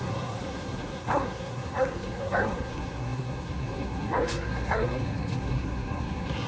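A dog barking: five short barks, three about half a second apart, then two more a couple of seconds later, over a steady background hiss.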